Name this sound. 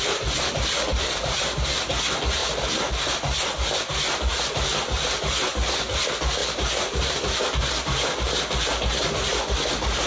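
footsteps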